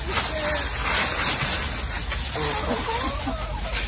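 A flock of hens clucking with many short calls, over the rustle of dry leaves as they scratch through them.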